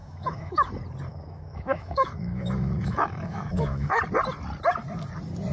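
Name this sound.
dog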